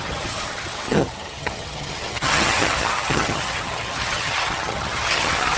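Lifted Volkswagen Beetle driving through muddy puddles, its off-road tyres splashing and throwing water and mud; the splashing gets louder from about two and a half seconds in as the car passes close by.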